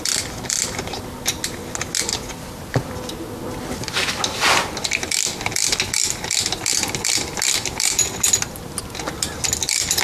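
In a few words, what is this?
ratchet wrench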